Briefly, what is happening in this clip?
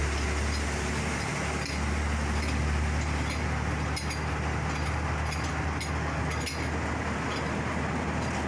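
Truck running on the road, a steady mix of engine and road noise.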